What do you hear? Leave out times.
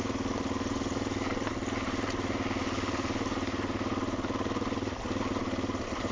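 Suzuki DR-Z400E's single-cylinder four-stroke engine running at steady revs while the bike is under way.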